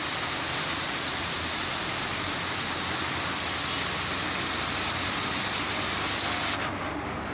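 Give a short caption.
Steady rush of floodwater and rain over a flooded street, with vehicles including a small truck driving slowly through the water.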